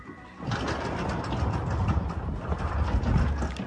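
Wind buffeting the microphone: a fluctuating low rumble and rush that starts about half a second in.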